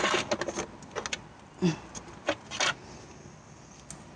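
Plant pot and potting soil being handled as a succulent is worked out of its pot: a burst of rustling and clicking at the start, then a few separate clicks and knocks, the loudest near three seconds in.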